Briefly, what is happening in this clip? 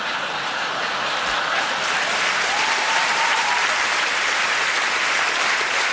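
Large theatre audience applauding, dense steady clapping that builds slightly after it begins.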